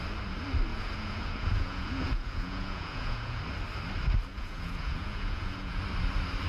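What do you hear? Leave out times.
Jet ski engine running hard, its pitch rising and falling with the throttle, under heavy wind buffeting on the helmet microphone. A few sharp knocks, such as the hull slapping down onto the chop, come through.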